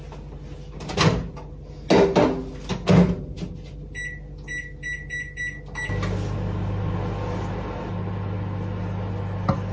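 Microwave oven: its door clunks open and shut a few times, then a run of about six short beeps sounds as it is set. It then starts up with a steady low hum.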